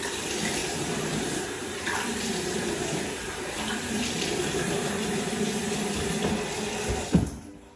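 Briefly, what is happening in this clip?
Bathroom sink tap running, with water splashing as hands rinse soap off a face.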